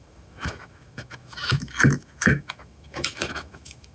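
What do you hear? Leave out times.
Slime-filled rubber balloon being handled, with short scattered rubbery rustles and squeaks.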